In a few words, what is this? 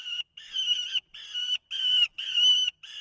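falcon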